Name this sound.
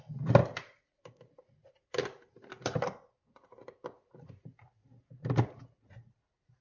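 plastic container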